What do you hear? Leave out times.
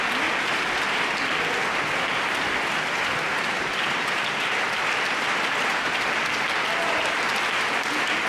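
Concert audience applauding at a curtain call, a dense steady clapping.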